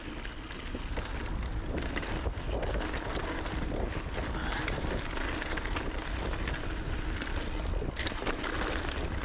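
Wind buffeting the camera microphone as a 2021 Santa Cruz 5010 full-suspension mountain bike rolls down a rocky dirt trail. Knobby tyres hiss over dirt and rock, and there is a running rattle of frequent sharp clicks and clatter from the bike.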